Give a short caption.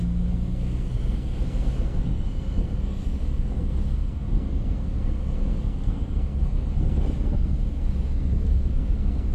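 Truck engine running on the road with a steady low rumble.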